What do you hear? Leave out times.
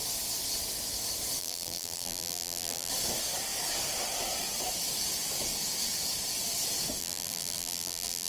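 Steady steam hiss from a standing BR Standard Class 9F 2-10-0 steam locomotive.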